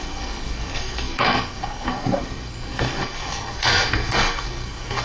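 Kitchen knife knocking on a cutting board as limes are halved, and a glass mixing bowl being set down on the board. There are three sharp knocks: one about a second in, then two close together about three and a half seconds in.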